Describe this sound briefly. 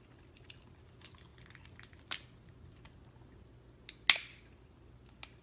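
Snow crab legs being snapped and cracked open by hand. Small crackles of shell come first.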